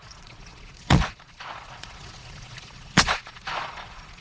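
Two .22 LR shots from a Ruger 10/22 rifle, fired at a target 100 yards off, about two seconds apart. Each sharp crack is followed by a softer tail about half a second later.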